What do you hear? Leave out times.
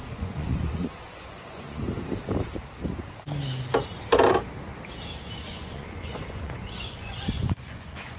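Small green parakeets calling in an aviary.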